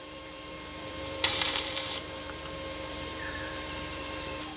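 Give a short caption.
Stick arc welding on a steel tractor plough frame.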